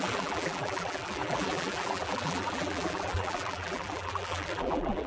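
Small lake waves lapping and washing against a rocky shoreline, a steady rushing hiss that turns duller near the end.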